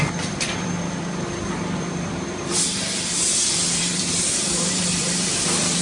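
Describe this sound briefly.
Hot-forging press line running.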